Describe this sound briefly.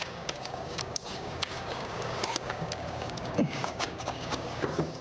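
Self-adhesive interior vinyl film being pressed and tucked into a ceiling groove with a scraper: a steady run of small clicks and crackles from the plastic film and blade, with two short squeaks late on.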